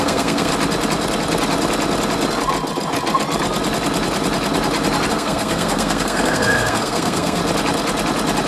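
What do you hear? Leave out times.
Brother Innovis 2800D embroidery machine stitching out a design at speed.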